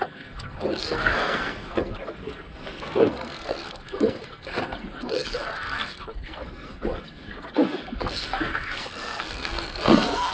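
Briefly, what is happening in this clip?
Water slapping against a small metal boat's hull, with irregular knocks and clicks as it rocks on the swell.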